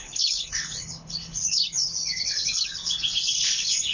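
Several common chaffinch chicks chirping: a steady stream of quick, high-pitched calls, many of them falling in pitch.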